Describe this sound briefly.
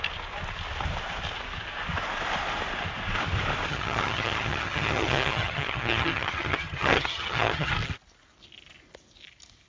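Sharp clicks and knocks from handling cross-country skis and gear in the snow.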